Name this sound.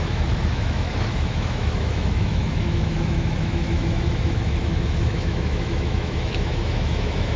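truck engine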